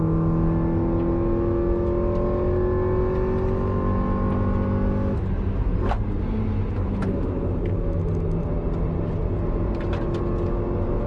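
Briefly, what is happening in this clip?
Mazda NB Roadster's four-cylinder engine, heard from inside the cabin while being driven hard on track.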